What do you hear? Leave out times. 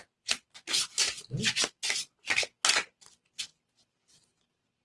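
A deck of tarot cards being shuffled by hand: quick runs of dry card slaps.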